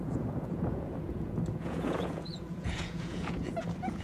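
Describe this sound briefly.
TV drama soundtrack: low wind-like rumble and crowd ambience on a shoreline.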